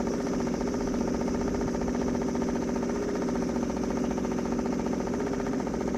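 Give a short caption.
Boat's outboard motor running steadily at an even speed.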